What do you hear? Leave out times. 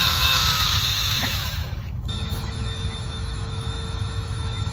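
Fishing reel whirring as line is cranked in.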